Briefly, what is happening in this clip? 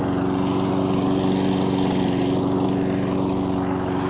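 Einhell self-propelled petrol rotary lawn mower running steadily as it drives across the grass on its repaired drive wheels.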